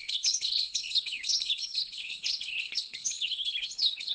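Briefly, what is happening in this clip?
Songbirds singing in a dense, fast run of short, high chirps and twitters, over a thin, steady high tone.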